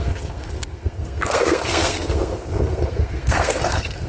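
Wind buffeting the microphone in a steady low rumble, with two louder rushes of noise about two seconds apart.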